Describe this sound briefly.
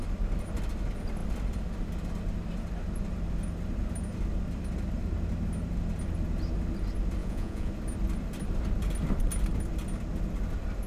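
Vehicle engine and tyre noise while driving slowly over a rough, snowy dirt road: a steady low rumble with an engine hum that comes and goes, and occasional knocks and rattles from bumps.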